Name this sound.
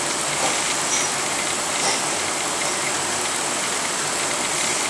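hiss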